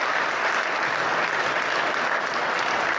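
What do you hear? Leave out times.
Theatre audience applauding: many hands clapping at once in a steady, even ovation.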